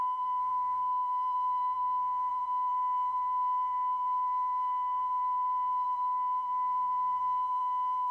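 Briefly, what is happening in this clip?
BBC1's post-closedown line-up tone: a steady, unbroken 1 kHz tone over a black screen, the sign that the channel has closed for the night while its transmitter is still on air.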